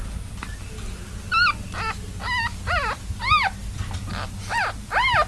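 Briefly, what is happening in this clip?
A very young puppy squeaking and whimpering: about ten short, high cries, each rising and falling in pitch, under a steady low hum.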